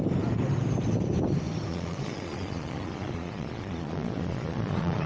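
A vehicle driving, its engine and road noise running steadily with wind buffeting the microphone. The noise drops a little about one and a half seconds in.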